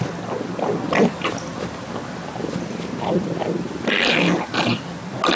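Pug growling in short, sudden, noisy bursts while guarding its bone, the two loudest about four and five and a half seconds in.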